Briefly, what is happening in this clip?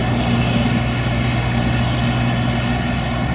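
Diesel multiple unit's engine droning steadily as it runs away down the line, slowly fading with distance.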